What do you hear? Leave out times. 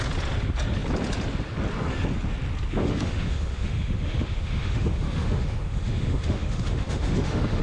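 Wind rushing over an action camera's microphone on a mountain bike riding fast down a dirt singletrack, a steady deep rumble with scattered knocks and rattles from the bike over the trail.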